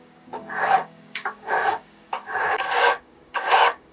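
Flat hand file rasping back and forth across a brass lathe arbor's tang, its stroke guided by a double roller filing attachment: about five separate strokes, each around half a second long, with short pauses between.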